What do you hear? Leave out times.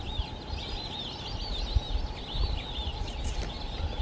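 A flock of white-faced whistling ducks calling constantly: many short, high, overlapping whistles making a steady chatter.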